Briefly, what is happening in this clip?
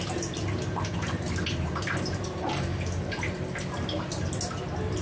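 Serving spoon scooping cooked rice out of a clay pot and dropping it into a clay dish: scattered light taps and scrapes at irregular intervals, over a low steady hum.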